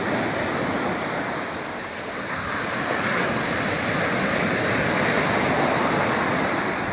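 Sea surf breaking and washing up a sandy beach: a steady rush of foaming water that swells twice, loudest about four and a half to five and a half seconds in, and fades near the end.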